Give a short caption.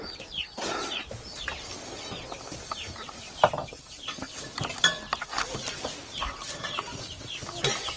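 Metal cookware and utensils clinking and scraping at a wood-fire hearth: pots, plates, a ladle and bowls being handled, in scattered sharp clinks.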